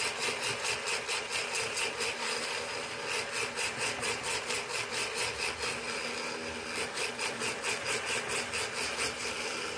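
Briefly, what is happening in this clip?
Small drill spinning a thick copper wire against sandpaper on a wooden block, grinding the wire's end into a soldering iron tip.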